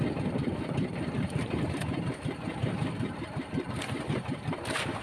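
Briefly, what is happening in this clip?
Outrigger boat's engine running steadily at idle.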